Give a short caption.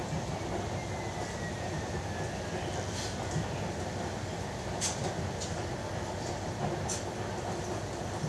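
Steady low rumble inside a suburban electric train carriage while it runs. A few sharp clicks or knocks stand out.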